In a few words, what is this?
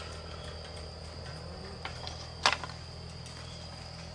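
tool strikes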